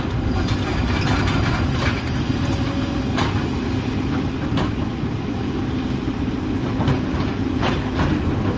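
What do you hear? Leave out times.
JCB JS220 tracked excavator's diesel engine running steadily under digging load, with the bucket scraping and knocking against soil and rock now and then as it cuts into the hillside.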